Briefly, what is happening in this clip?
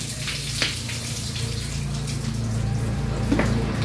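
Water splashing and pouring as a wet dog is washed and rinsed, with scattered splashes.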